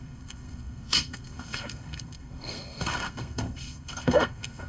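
Plastic sprue cutters snipping a plastic miniature part off its sprue: one sharp snap about a second in, then soft handling rustle and a duller click just after four seconds.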